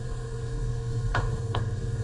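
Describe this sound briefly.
A few sharp clicks of a small screwdriver working the battery-connector screws inside an iPhone 4S.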